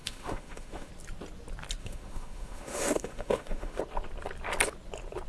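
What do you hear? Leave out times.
Close-miked mouth sounds of eating jjajangmyeon, wheat noodles in black bean sauce.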